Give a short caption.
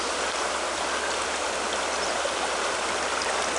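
Flowing river water rushing steadily, a loud even wash with no pauses.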